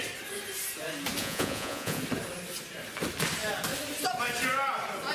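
Gloved punches and kicks landing in a sanda sparring bout: several sharp thuds around the middle, under men's voices calling out in the gym.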